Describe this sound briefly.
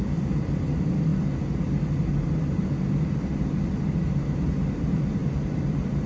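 Cabin noise of an Airbus A320 taxiing, heard from a window seat over the wing.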